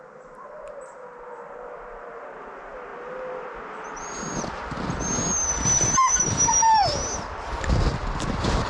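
Distant wolves howling: one faint, long, wavering howl. About halfway through, a sled dog close by starts whining high-pitched, with two sharp yelps that drop in pitch, among scuffling movement.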